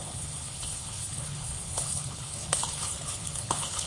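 Chopped onions dropping into hot oil with garlic and whole spices in a pan, sizzling steadily, with a few sharp clicks from about two seconds in.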